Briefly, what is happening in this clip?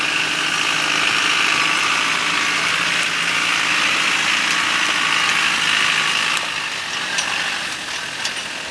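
Land Rover Defender 90 engine running at low speed as the 4x4 crawls over a rocky off-road track, growing louder as it comes close.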